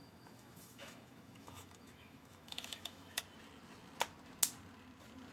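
Sharp clicks and taps from handling a hot glue gun and cardboard pieces while gluing: a quick cluster about three seconds in, then a few single clicks less than a second apart. A low steady hum lies under them.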